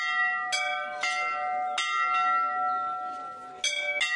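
Metal bells struck again and again at an uneven pace, about six strikes. Each strike rings on in long overlapping tones, and the pitch shifts between strikes as different bells are hit, like a row of temple bells being rung.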